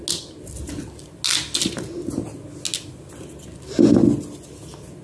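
Scattered light clicks and rustles of hands handling small mirror stones and a silk-thread bangle on a cloth-covered work surface, with a duller knock about four seconds in.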